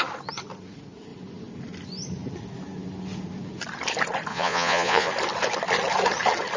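Water sloshing and splashing in a plastic basin as a hand scrubs a toy car under the surface, starting suddenly about three and a half seconds in. Before that there is a light knock of a plastic toy being set down.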